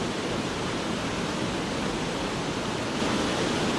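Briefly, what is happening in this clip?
Steady rush of white water pouring over a river weir into the pool below.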